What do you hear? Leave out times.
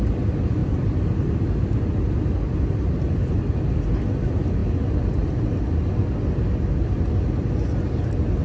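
Airbus A321 cabin noise on the approach to landing: a loud, steady rumble of airflow and engines with a faint steady hum, unchanging throughout.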